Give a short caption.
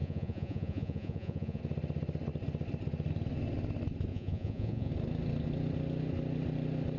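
Tecumseh HM80 single-cylinder four-stroke engine running at low idle while its carburetor's idle mixture needle is adjusted.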